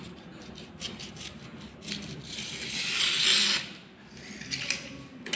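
A utility knife slitting a folded sheet of paper along the crease: a rustling scrape that builds to its loudest about two and a half to three and a half seconds in, with light paper rustles and taps around it.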